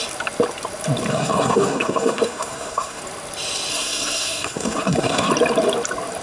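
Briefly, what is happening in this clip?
A scuba diver breathing through a regulator, heard underwater.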